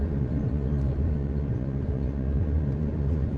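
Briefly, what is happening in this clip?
Cabin noise of an Airbus A330-200 landing.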